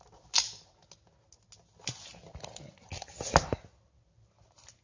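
Comic books being handled and set down: a few sharp rustling noises with softer rustle between, the loudest about three seconds in.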